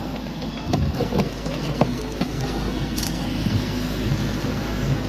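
Heavy diesel machinery engine running steadily, with a short cluster of low thuds about half a second in.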